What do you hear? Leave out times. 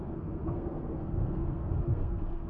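Bicycle rolling along a paved street: a steady rumble of tyre and wind noise on the microphone, with a few faint clicks.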